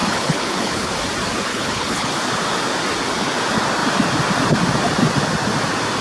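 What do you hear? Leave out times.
Wind buffeting the microphone in gusts over a steady rushing noise.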